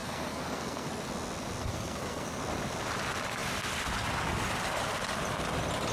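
A pickup truck driving slowly past on a dirt track, its engine running and its tyres crunching over the dirt and gravel. The crunching grows louder from about two and a half seconds in as the truck comes close.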